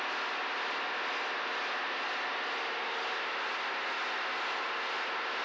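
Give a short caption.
IFA truck engine running steadily at its rated speed, a loud, even high-revving sound. Its ignition advance at this speed measures 26 degrees against the required 31, so the timing is too retarded.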